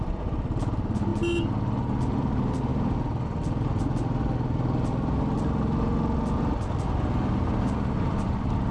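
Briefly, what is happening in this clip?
Royal Enfield motorcycle engine running steadily as the bike is ridden.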